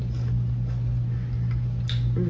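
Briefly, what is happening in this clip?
A steady low hum.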